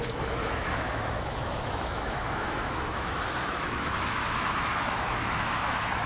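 Steady rush of highway traffic going by: an even noise with a low rumble under it.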